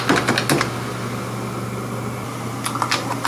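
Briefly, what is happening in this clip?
Fast, irregular clicking of the PinePhone Keyboard's small keys as text is typed.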